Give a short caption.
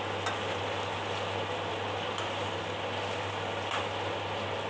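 Chicken pieces for adobo sizzling as they fry in a pan, with an occasional sharp click of a metal ladle against the pan, over a steady low hum.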